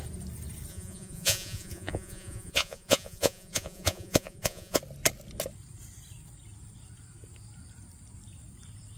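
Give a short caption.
Pestle pounding chili peppers in a clay mortar: runs of quick knocks and taps, with scattered single clicks from handling food. A low steady rumble lies under it throughout.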